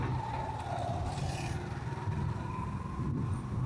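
Motorcycle engine of a tricycle (motorcycle with sidecar) running at low speed, a low rumble under a steady drone that rises slightly in pitch.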